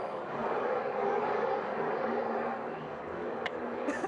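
Steady background din of a busy eatery open to the street, with no speech, and a single short click near the end.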